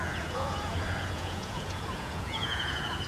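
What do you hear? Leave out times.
Wild birds calling.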